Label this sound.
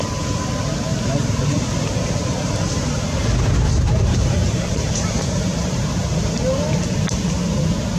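ambient noise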